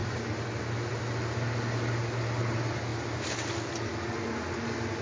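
A steady low machine hum, like a motor or fan, with a brief burst of hiss about three and a half seconds in.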